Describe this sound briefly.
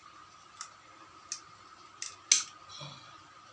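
Irregular sharp metallic clicks and ticks as pliers grip and twist the small gear on a small DC motor's shaft to pull it off.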